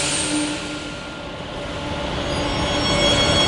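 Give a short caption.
Madrid Metro Serie 8400 train running under power: its traction motors whine in a stack of steady tones over a rumble of wheels on rail. The whine climbs in pitch as the train gathers speed.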